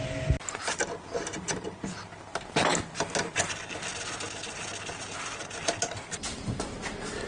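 Scattered metallic clicks and taps of hands and tools on a furnace's gas line fittings, a yellow flex connector on black iron pipe, as the line is readied for disconnecting. The sharpest click comes about two and a half seconds in. A low steady hum stops abruptly just under half a second in.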